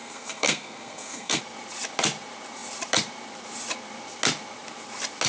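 2014 Bowman Chrome football cards being flipped through one at a time by hand, each card snapping against the stack as it is moved: seven sharp clicks about a second apart.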